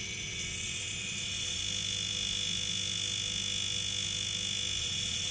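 Ariston No Frost refrigerator's hermetic R134a compressor running with a steady buzzing hum and a thin high whine, the condenser fan held still. The buzz is the sign of a failing compressor, which the technician judges needs replacing.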